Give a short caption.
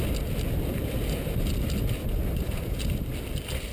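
Mountain bike riding down a dirt single-track trail.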